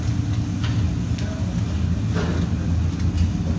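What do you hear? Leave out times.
Charcoal grill cooking chicken in wire baskets: a steady low hum of kitchen machinery, with scattered crackles and clicks from the coals and the metal baskets.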